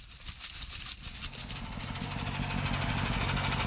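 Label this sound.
snowmobile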